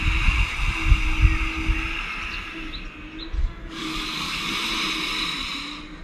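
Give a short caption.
A man breathing slowly and deeply in a rib-cage breathing exercise.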